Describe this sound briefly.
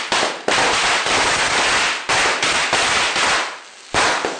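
Loud fireworks and firecrackers going off.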